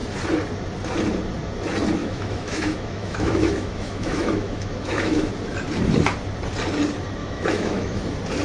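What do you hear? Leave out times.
Hand milking.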